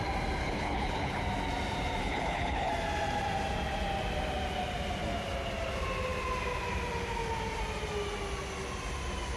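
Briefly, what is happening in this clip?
Sydney Metro Alstom Metropolis driverless train braking as it pulls into the platform. Its electric traction whine is several tones falling together in pitch as it slows, over a low rumble from the wheels.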